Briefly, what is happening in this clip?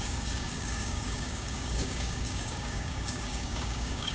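Browned hamburger patties sizzling in a hot deep pan as Italian dressing is poured over them, over a steady low hum.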